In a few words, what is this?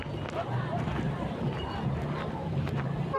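vehicle horn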